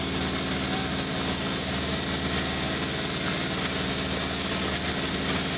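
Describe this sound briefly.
Steam locomotive standing at rest, steam hissing steadily around its cylinders over a low, even hum.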